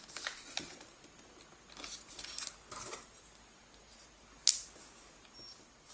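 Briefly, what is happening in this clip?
A sheet of origami paper being folded and creased by hand: faint, scattered rustles, crinkles and light taps.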